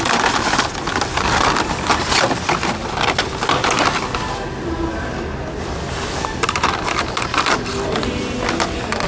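Two spells of rapid sharp clicks and clatters, like cardboard and plastic toy packaging being handled on a store shelf. The first spell runs through the first half, and a shorter one comes about six and a half seconds in.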